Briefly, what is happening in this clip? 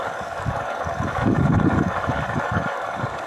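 Brushed DC motor, its brush plate freshly repaired, running steadily off a solar panel in weak sun: an even whine with mechanical chatter.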